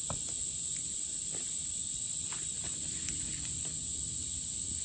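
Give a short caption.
Steady, high-pitched chorus of insects, with a few faint ticks and rustles scattered through it.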